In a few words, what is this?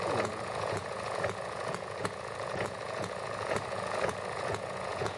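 model engine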